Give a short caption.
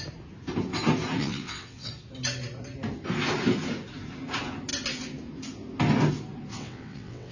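Irregular knocks and clatter of bar work: glassware and ice being handled as ice is scooped from a cooler.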